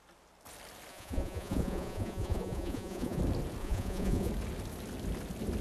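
Heavy rain falling, starting about half a second in, with a low rolling rumble of thunder joining it shortly after.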